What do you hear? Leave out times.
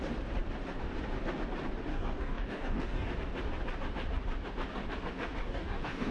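Two steam locomotives, New South Wales 30 class 3016 and 36 class 3642, working their train uphill with a steady run of exhaust beats, mixed with the clatter of the carriage wheels on the rails, heard from an open carriage window behind them.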